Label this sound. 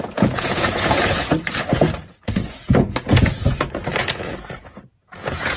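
plastic packaging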